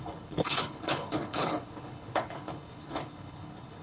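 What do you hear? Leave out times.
Hand tools clinking, tapping and scraping on the sheet-steel chassis of a Samsung SyncMaster 940BW LCD monitor as it is taken apart: scattered sharp metallic clicks.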